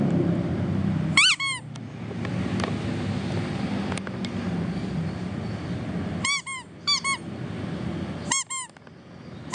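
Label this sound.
traffic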